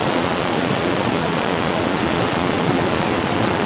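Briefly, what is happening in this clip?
Steady rushing of a cruise ship's churning wake water.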